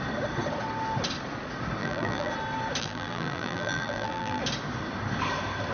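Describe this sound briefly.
Wine bottling and labelling line running: a steady machine whine.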